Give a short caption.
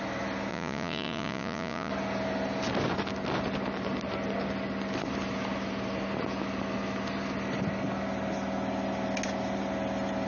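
Steady mechanical hum holding several fixed tones, broken by a few sharp knocks.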